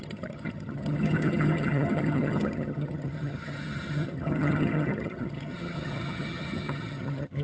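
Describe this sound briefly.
Scuba diver breathing through a regulator underwater.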